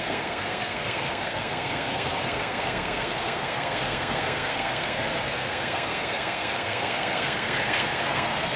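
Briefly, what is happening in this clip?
Double-stack container freight wagons rolling past close by: a steady, continuous noise of wheels running on the rails.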